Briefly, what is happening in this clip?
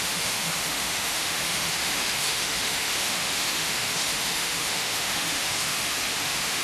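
Steady rain ambience: an even hiss of rain with faint scattered drop ticks, unchanging throughout.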